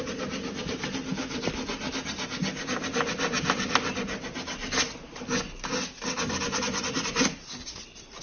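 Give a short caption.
Plastic chair leg being hand-sanded with a sanding sponge: quick back-and-forth rubbing strokes, smoothing the repaired break, with a few short pauses.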